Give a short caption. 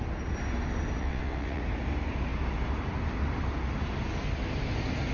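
Road traffic on a city street.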